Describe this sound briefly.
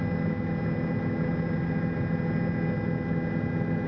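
Helicopter cabin noise in flight: a steady drone of engine and rotors with a thin high whine above it, heard from inside the cabin.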